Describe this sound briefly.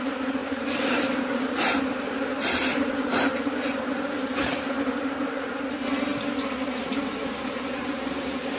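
Honeybees buzzing in a steady, dense hum around the hive.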